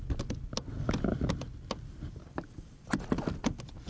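Irregular knocks and slaps of a freshly landed barracouta thrashing against the plastic kayak hull.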